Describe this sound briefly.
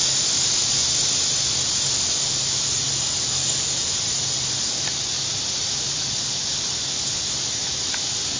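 Steady high-pitched drone of late-summer insects in the woods.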